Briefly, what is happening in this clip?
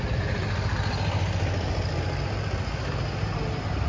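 Steady rumble of passing road traffic.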